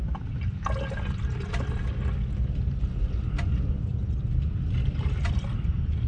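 Coolant pouring and trickling from a plastic bottle into an engine's coolant reservoir, a steady pour that tops up the tank while air is bled from the cooling system. A steady low hum runs underneath.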